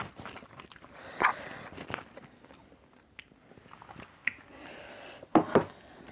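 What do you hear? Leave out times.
A person chewing and biting food, with irregular wet mouth sounds and scattered sharp crunches or clicks.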